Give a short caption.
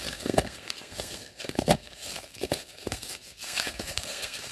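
Plastic bubble-wrap packaging crinkling in irregular crackles as a hand rummages in a zippered wristlet and pulls the wrapped item out.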